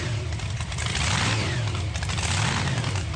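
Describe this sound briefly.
Supercharged, mechanically fuel-injected V8 of a T-bucket hot rod running loud.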